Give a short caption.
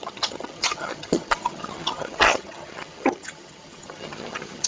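Close-miked wet chewing and lip smacks of a mouthful of rice and curry eaten by hand, with squelching as fingers knead rice into curry on the plate. Many short, sharp smacks and clicks come one after another throughout.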